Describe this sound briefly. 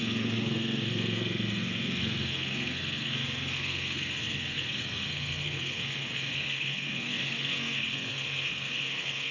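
Scrap-salvage metalwork on a used Sanyo water pump motor's stator. For most of the clip there is a steady high hum with a few light knocks as the copper windings are worked loose by hand.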